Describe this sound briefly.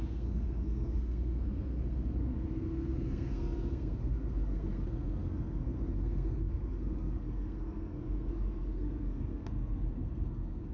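Car driving through city streets.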